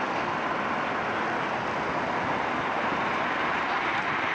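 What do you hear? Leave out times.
Street traffic noise as a two-car Tatra T3SUCS tram pulls in to a stop.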